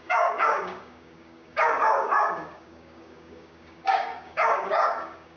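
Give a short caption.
Pit bull barking in clusters of two or three sharp barks, over a dozen in all, echoing in a concrete basement.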